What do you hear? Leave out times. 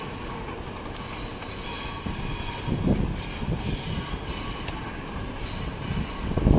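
Southern Class 455 electric multiple unit running across pointwork, a steady rumble of wheels on rails with faint high squeals from the wheels on the curves.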